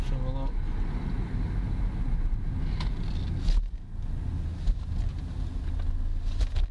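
Driving noise inside a moving car's cabin: a steady low rumble of tyres and engine, dipping briefly a little after three and a half seconds in.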